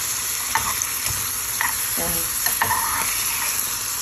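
Chopped tomatoes, green peppers and garlic sizzling in hot oil in an earthenware pot while a metal spoon stirs them, with a few sharp clinks of the spoon against the pot.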